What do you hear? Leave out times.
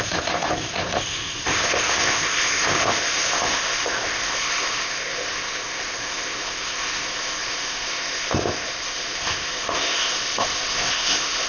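Bean sprouts sizzling in a frying pan as they are stir-fried, with a wooden spatula scraping and clicking against the pan.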